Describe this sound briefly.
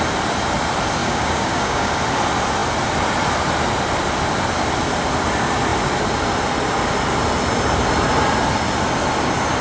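Twin-engine business jet landing.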